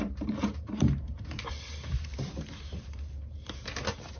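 Handling noises: two sharp knocks about a second apart, then lighter scattered taps, over a steady low hum.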